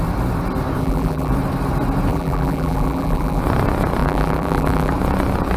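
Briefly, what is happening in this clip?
Cabin sound of a 1995 Toyota Land Cruiser Prado driving at steady speed: a constant low rumble from its 3.0-litre four-cylinder turbo diesel, mixed with road and tyre noise.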